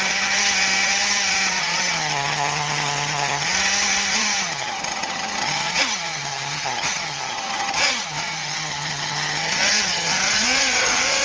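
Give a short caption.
Hyper 28 nitro RC car engine, a small two-stroke glow engine with a three-needle carburettor, running while being tuned; its cylinder head is held by only two of its bolts.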